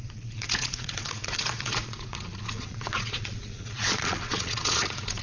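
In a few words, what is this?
book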